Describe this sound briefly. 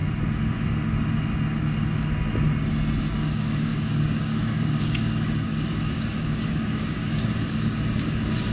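A steady mechanical hum at a constant pitch, with a low drone and fainter higher tones.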